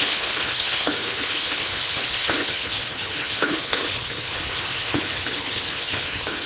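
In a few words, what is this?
frying food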